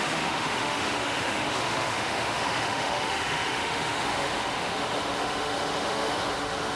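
Seagrave fire apparatus's diesel engine idling steadily at close range.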